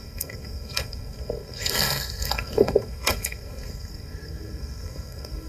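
Fishing gear handled in a kayak: two sharp clicks about two seconds apart, with a short rushing hiss between them.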